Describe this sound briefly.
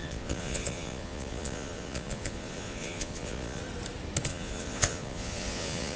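Computer keyboard keys clicking in irregular keystrokes as a terminal command is typed, over a steady low room hum.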